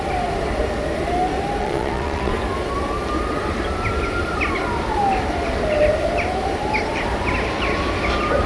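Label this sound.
siren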